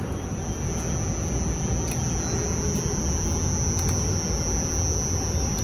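Steady high-pitched trill of night insects, starting about half a second in, over a low outdoor rumble, with a few faint clicks.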